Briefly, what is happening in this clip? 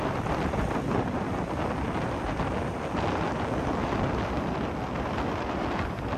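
Steady wind noise on the microphone of a camera moving along a road, with the rush of road traffic underneath.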